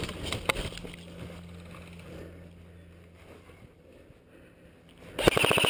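Airsoft electric rifle firing on full auto close by: a loud, rapid burst of clacking shots about five seconds in, a short break, then a second burst starting near the end. Before that, scraping and rustling of gear as the shooter moves.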